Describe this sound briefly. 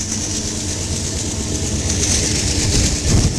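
Freight train of tank cars rolling past: a steady low rumble of wheels on rail with a high hiss over it.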